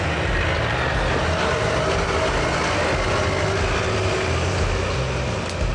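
A Holden Colorado 4WD ute's engine running as it drives slowly up a rutted dirt track.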